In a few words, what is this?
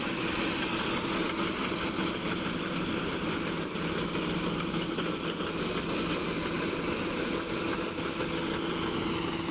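bulldozer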